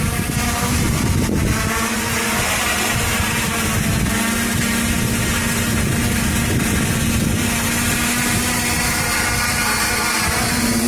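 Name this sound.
drone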